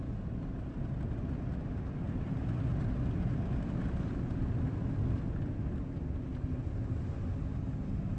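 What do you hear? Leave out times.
Car being driven on a mountain road, heard from inside the cabin.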